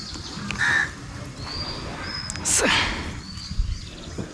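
Birds calling outdoors: a crow caws once about a second in, and small birds chirp with thin high whistles. A short, louder rushing sound falls in pitch about three seconds in.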